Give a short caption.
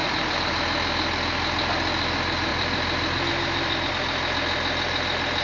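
A heavy engine running steadily.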